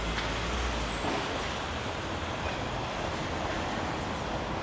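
Steady outdoor rush of distant traffic, with a low rumble of wind on the microphone in the first second.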